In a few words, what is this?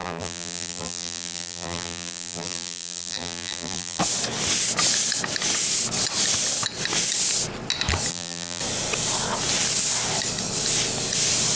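painting knife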